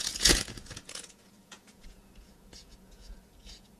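A foil trading-card pack being torn open: a few loud ripping tears in the first second, then soft rustling and clicking as the cards are handled.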